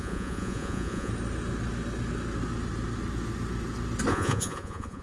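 Trane outdoor air-conditioning condensing unit running with a steady hum, then shutting off about four seconds in: a brief knock from the compressor as it stops, after which the hum dies away. This little shutdown bump is the noise the customer complained of; the technician calls it a little compressor noise and doesn't think it is anything to be concerned about.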